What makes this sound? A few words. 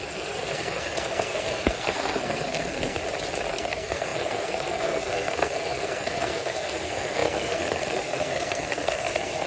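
water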